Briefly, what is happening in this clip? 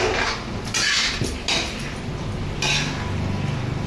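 Steel spoon scraping and clinking against a kadhai while cooked cabbage and potatoes are stirred and mixed, in a dozen or so irregular strokes.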